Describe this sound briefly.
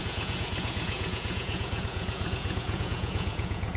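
Touring motorcycle engine running under way, with a steady low rumble and wind noise on the rider's microphone.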